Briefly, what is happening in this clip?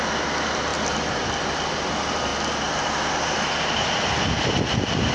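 Class 150 diesel multiple unit's underfloor diesel engine idling at the platform, a steady low hum.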